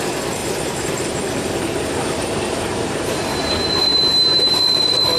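Vintage tram and trailer rumbling along the rails through a curve. About halfway through, a steady high-pitched squeal of the wheels rounding the bend sets in.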